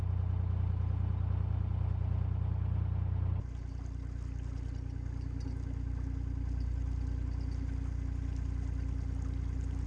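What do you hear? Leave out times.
Narrowboat's diesel engine running steadily at low cruising revs, with an even beat.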